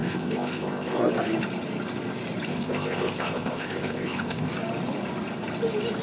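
Steady trickling and splashing of water in a running aquarium system, with faint voices underneath.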